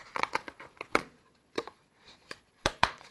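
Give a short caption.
Hard plastic playset parts clicking and knocking as they are handled and pressed into place, an irregular scatter of sharp clicks.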